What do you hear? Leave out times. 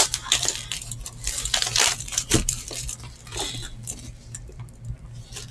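Packaging on a trading-card box being torn open and crinkled by hand.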